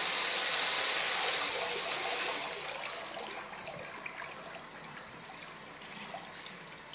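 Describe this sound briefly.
Water running from a tap into a sink.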